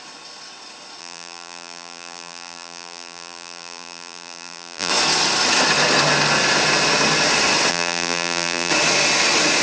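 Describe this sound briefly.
Shop-built horizontal metal-cutting bandsaw with flood coolant.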